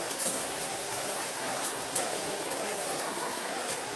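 Footsteps on a hard floor, a few faint separate steps over steady background noise.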